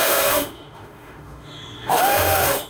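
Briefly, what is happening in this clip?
Electric sewing machine running in short bursts while stitching around a blouse lining.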